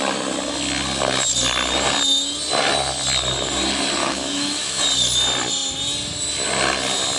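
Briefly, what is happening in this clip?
Align T-REX 700E electric RC helicopter in flight: the rotor and electric motor whine rises and falls in pitch as it manoeuvres, and the level swells and fades.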